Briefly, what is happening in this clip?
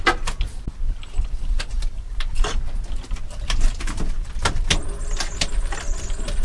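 Working deck of a cod jigging boat at sea: a steady low rumble under irregular knocks and clatters.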